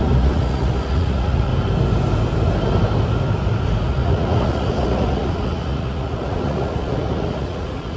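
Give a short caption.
WMATA 7000-series Metrorail train pulling out of an underground station.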